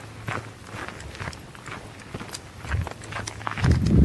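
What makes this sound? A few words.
footsteps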